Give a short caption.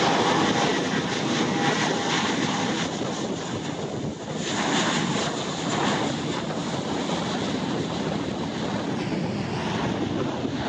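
Airbus A320-232's IAE V2500 turbofan engines running at takeoff power as the jet rolls down a wet runway.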